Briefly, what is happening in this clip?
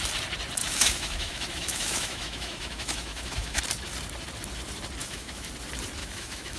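Dogs panting faintly while resting on dry leaf litter, with scattered light crackles and clicks.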